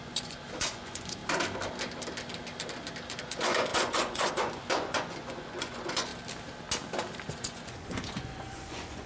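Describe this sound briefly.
Metal clicks and ticks from a nut driver turning out the screws that hold a dryer's front bulkhead, with screws and tool tapping against the sheet-metal cabinet. The clicks come in irregular clusters with short pauses between them.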